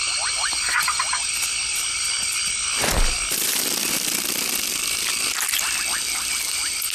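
Tropical rainforest night chorus of frogs and insects: a steady high insect drone under many short chirping frog calls. About three seconds in comes a sudden loud thump, followed by a brief rustling swish, and there are sharper clicks twice near the end.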